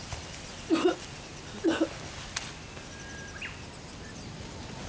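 A woman's short voiced gasps, one about every second, three in the first two seconds and then stopping.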